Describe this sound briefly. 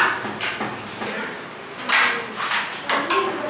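Metal clinks and clicks of a hand tool and cantilever brake arms as the brakes are mounted and adjusted on a bicycle frame.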